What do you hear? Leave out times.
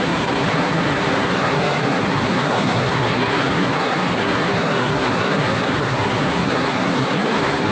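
Whitewater rapids of the Kunhar River rushing around boulders: a loud, steady rush of water.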